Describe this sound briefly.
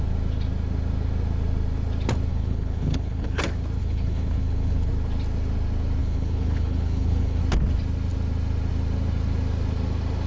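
Car engine running with a steady low drone.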